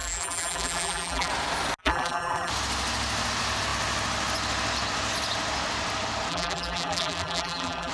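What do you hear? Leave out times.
City transit buses running in traffic: steady diesel engine and road noise as the buses turn and pull through.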